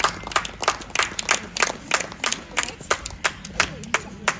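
Hands clapping in a steady rhythm, about three claps a second.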